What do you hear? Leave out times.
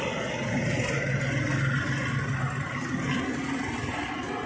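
A tractor's diesel engine running steadily under load as it hauls a loaded trolley through deep mud.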